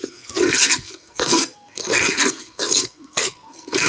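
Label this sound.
batter mixing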